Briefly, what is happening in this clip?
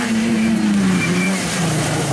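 Rally car engine at full throttle, revving up through the gears as it passes and pulls away.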